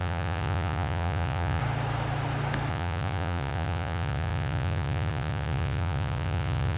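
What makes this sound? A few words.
motor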